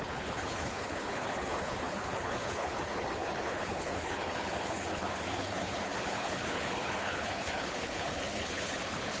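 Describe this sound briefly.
Diesel freight train's air horn sounding for a grade crossing.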